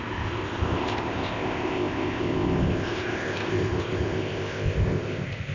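A motor engine runs steadily with a low rumble and hum; the hum drops away about five and a half seconds in.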